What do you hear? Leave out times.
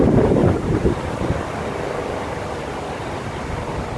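Wind buffeting the microphone in gusts.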